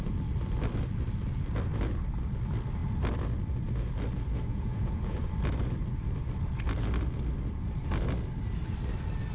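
Wind rushing over the camera microphone of a road bike being ridden, a steady low rumble, with irregular sharp knocks about once a second as the bike rolls along the concrete sidewalk.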